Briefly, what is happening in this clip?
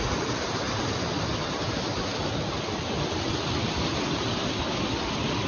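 Steady rush of a mountain stream flowing over rocks, an even hiss with no let-up.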